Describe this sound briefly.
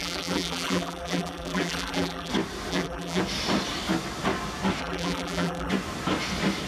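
Steam locomotive, the Ivatt Class 2 tank engine No. 41313, hissing steadily.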